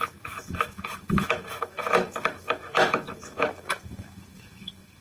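Hand screwdriver driving a small retaining screw into a wooden bass drum shell, a quick run of irregular clicks and ticks from the screw and tool that stops about three and a half seconds in.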